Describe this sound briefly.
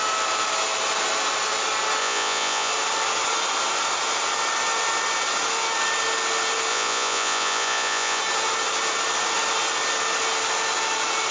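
Table-mounted router running steadily, its bearing-guided cove bit cutting a cove along the edge of a walnut board, with a dust vacuum running alongside.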